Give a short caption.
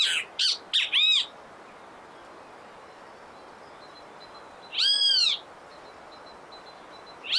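Great kiskadee calling.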